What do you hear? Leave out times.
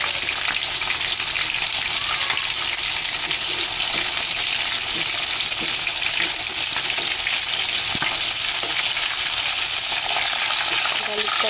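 Whole tilapia deep-frying in a pan of hot oil.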